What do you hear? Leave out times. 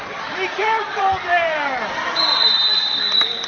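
Spectators in a gym shouting and cheering over one another throughout.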